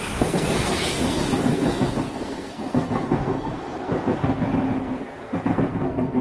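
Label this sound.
steam train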